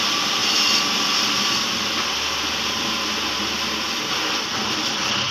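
Rusi (Belarus) 520 tractor's diesel engine running hard under heavy load as it pulls a trailer stacked with steel bars, a steady dense drone. A single sharp knock sounds near the end.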